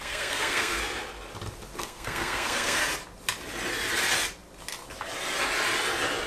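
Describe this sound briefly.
Hand work on leather.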